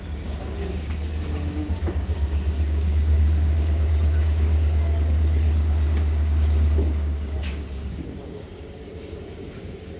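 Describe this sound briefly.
A diesel locomotive's engine under throttle.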